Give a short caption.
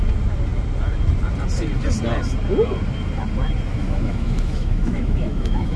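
Bus engine and road rumble heard from inside the passenger cabin, a steady low drone.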